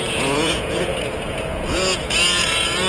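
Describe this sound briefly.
Small two-stroke gas engines of 1/5-scale RC cars revving up and dropping back over and over as they race. Several engine notes overlap and rise and fall independently.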